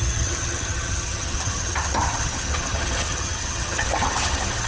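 Chicken stock boiling in a kadai on a gas burner, a steady low rumble and hiss. A knock comes about one and a half seconds in. About three and a half seconds in, chopped carrot, onion, cabbage and peas are tipped from a plate into the boiling stock.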